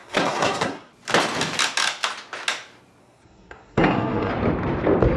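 Repeated hard kicks against a wooden exterior door held by a latch-over security lock mounted on the frame: heavy thuds with the door and frame rattling, about one a second. These are the kicks under which the latch bends out of the way. Near the end there is a duller, steadier noise lasting under two seconds that cuts off suddenly.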